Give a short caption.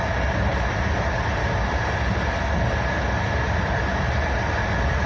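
Passenger train heard from inside the carriage while running at speed: a steady running rumble with a faint constant high whine over it.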